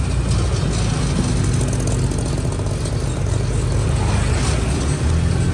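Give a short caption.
Engine of a small open canopied vehicle running steadily under way, with a low hum under constant road and wind noise.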